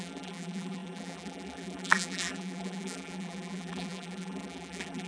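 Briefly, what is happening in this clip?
Chef's knife chopping rolled perilla leaves on a bamboo cutting board. A few handling rubs and taps come first.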